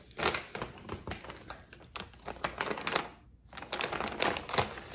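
Plastic blind bag crinkling and crackling as it is torn open by hand, in two spells of rapid crackles with a brief pause a little past three seconds in.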